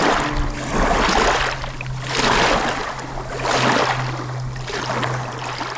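Water washing in repeated swells about once a second, with a low steady hum underneath. It fades out near the end.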